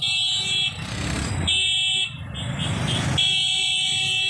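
Vehicle horns blaring over engine and traffic noise, held, breaking off twice for about a second, then sounding steadily again from about three and a half seconds in.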